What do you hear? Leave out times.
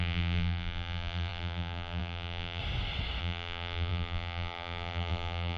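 Dassault Falcon 7X business jet taxiing, its three Pratt & Whitney Canada PW307A turbofans running at low taxi power: a steady jet rush and low rumble with a faint high whine.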